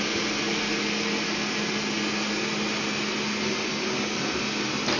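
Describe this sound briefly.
Xiaomi Mi Robot Vacuum running as it cleans a hard floor: a steady whir of its suction fan and brushes with a low hum underneath.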